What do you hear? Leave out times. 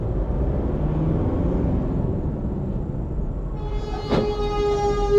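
Steady road and engine noise of a moving car.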